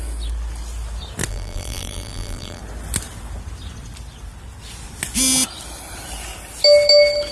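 Parsley stalks being picked by hand, with a couple of sharp snaps. Near the end, a short, loud animal call in two quick pitched notes is the loudest sound.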